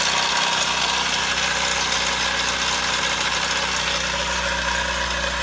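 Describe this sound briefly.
Small propane-fuelled engine fitted with a GEET fuel processor idling steadily.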